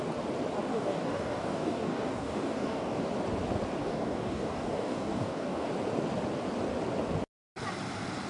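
River water rushing over shallow rapids: a steady rush that cuts out briefly about seven and a half seconds in, then resumes slightly quieter.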